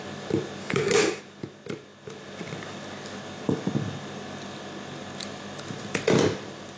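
A few short knocks and brief rustling scrapes from a plastic jar being handled at the table, the two loudest about a second in and about six seconds in, over a steady low hum.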